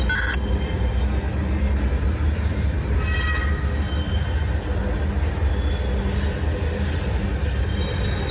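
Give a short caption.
Freight train rolling past close by. A deep rumble from the CSX CM44AC diesel locomotive is heaviest early on and slowly eases as it moves off.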